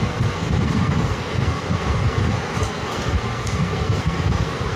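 An electric fan runs steadily, its airflow fluttering on the microphone as a low rumble. A few faint clicks come through as hands mix rice on steel plates.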